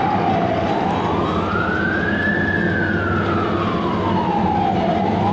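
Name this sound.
siren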